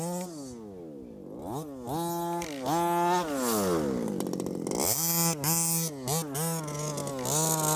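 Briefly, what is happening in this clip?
HPI Baja 5B's two-stroke petrol engine revving hard and coming off the throttle again and again, its pitch rising and falling in quick sweeps as the 1/5-scale RC buggy is driven about.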